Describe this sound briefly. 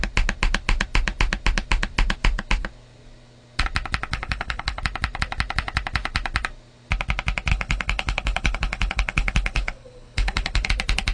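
Typing on a Mxrskey CK650 aluminum gasket-mount 65% keyboard with Leobog Ice Soul tactile switches and Feker CSA PBT keycaps.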